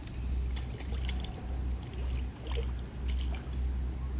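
Wind buffeting the camera microphone in an uneven low rumble, with faint ticks and light splashes over it from a small tench being played at the surface.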